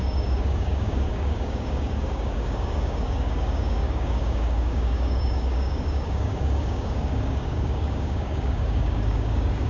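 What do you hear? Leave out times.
Heavy diesel truck engine running steadily with a deep rumble.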